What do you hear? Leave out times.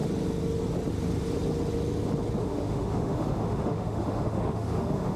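Motorcycle engine running under way, with wind rushing past.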